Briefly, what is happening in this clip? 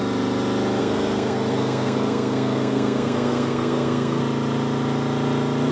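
Fox-body Mustang's engine on a chassis dyno: it runs low with an uneven beat.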